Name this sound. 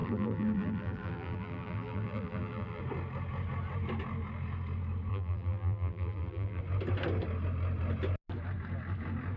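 engine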